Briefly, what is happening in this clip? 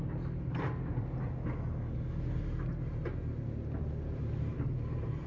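Kato tracked excavator's diesel engine running steadily under working load, with a few sharp knocks scattered through it.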